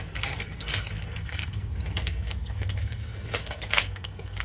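Soft clicks and crackles of someone chewing an Arnott's Tim Tam chocolate biscuit and handling its packaging, with sharper crackles coming thicker in the last second.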